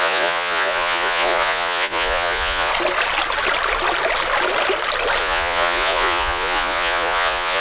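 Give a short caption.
Shallow rocky stream running over and between boulders in a small riffle: a steady, even rush of water with fine splashing.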